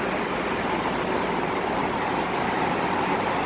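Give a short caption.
Steady traffic noise from a busy multi-lane highway and interchange below: an even wash of tyre and engine noise, with the hum of single vehicles showing through now and then.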